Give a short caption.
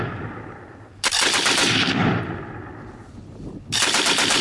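Three short bursts of automatic gunfire, each a quick string of about half a dozen shots with an echo trailing off after it.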